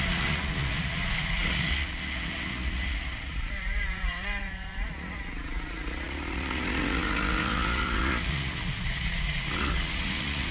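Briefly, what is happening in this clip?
Dirt bike engine revving hard and easing off as it is ridden around a motocross track, its pitch rising and falling several times. Heavy rumbling rush on the onboard microphone runs under the engine.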